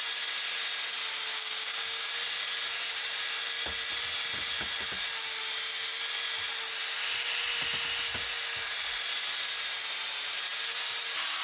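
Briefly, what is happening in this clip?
A wire wheel brush spinning in a drill press scrubs a cast aluminium drill housing with a steady hiss.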